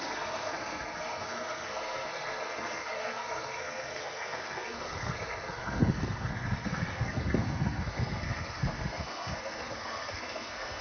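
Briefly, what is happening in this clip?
Electric paddle wheel aerator running, its paddles churning and splashing the water in a dense, steady rush with a faint motor hum underneath.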